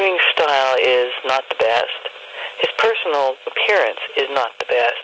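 A person's voice speaking with a thin, telephone-like sound, cut off suddenly shortly before the end.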